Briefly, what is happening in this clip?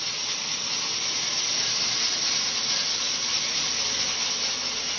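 Band sawmill running, its blade ripping lengthwise through a log: a steady, loud hiss of the cut over the hum of the machine.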